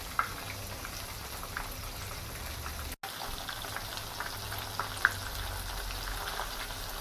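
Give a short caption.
Batter-coated chicken kalmas deep-frying in hot oil in a non-stick pan: a steady sizzle with scattered small crackles and pops as the pieces are turned with a perforated spatula.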